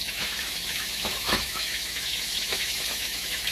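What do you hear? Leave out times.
Cube steak frying in vegetable oil in a skillet on high heat: a steady crackling sizzle.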